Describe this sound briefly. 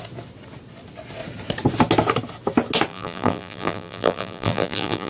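A cardboard doll box and its packaging being handled and set down on a table.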